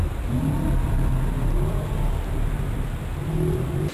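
Outdoor background noise: a steady low rumble with a motor vehicle's engine note rising and falling through it.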